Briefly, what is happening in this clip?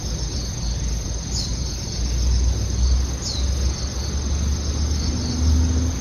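Steady high-pitched insect chirring, cricket-like, throughout.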